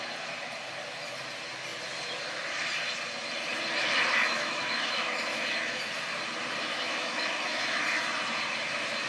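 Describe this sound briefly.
ATR 72 turboprop's twin Pratt & Whitney PW127 engines running as the airliner taxis.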